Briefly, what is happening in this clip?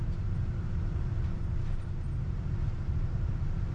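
Double-decker bus travelling at steady speed, heard from the upper deck: a constant low engine and road drone.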